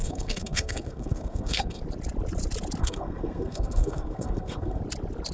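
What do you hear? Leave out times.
Instant noodles cooking in a pot of water at a rolling boil: a steady bubbling rumble with scattered crackles and pops.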